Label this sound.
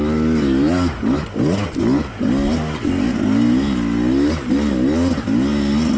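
motorcycle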